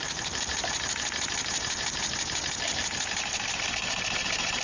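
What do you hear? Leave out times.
Homemade single-acting, one-piston 3.3 cc steam engine running fast, beating out a rapid, very even rhythm of strokes.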